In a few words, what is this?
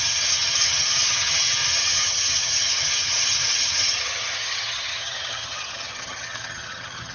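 motor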